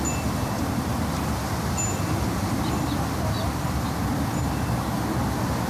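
Outdoor ambience: a steady low rumble with brief, high ringing notes coming irregularly every second or two.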